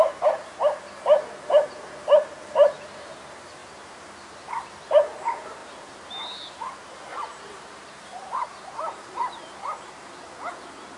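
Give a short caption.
California quail calling.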